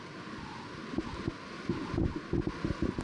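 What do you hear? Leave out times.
Steady hiss of an old analogue lecture recording.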